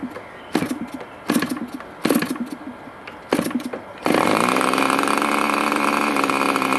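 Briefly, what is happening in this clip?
Two-stroke OS Max FP40 model glow engine being hand-flicked to start.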